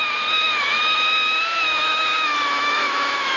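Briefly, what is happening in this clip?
Stihl MSA 161T battery top-handle chainsaw cutting a log: a loud, steady electric whine that dips in pitch now and then as it loads up in the cut.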